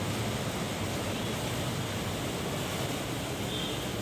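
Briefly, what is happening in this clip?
Steady city traffic din with an elevated LRT train running along the line, and people talking nearby.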